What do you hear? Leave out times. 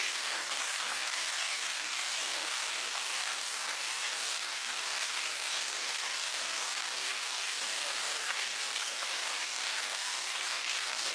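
A dense mass of maggots squirming and feeding, making a steady fine crackling patter like light rain.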